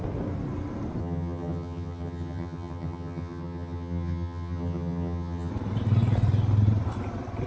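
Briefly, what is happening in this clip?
Dirt bike engine running steadily.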